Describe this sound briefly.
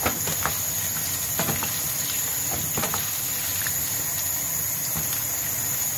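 Carrot and potato chunks sizzling in hot oil in a frying pan: a steady high hiss, with scattered sharp pops and taps as a wooden spatula turns them.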